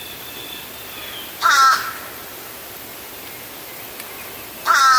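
Two harsh, caw-like calls from a corvid, each under half a second, about three seconds apart.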